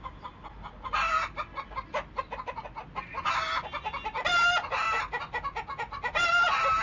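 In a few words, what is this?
chicken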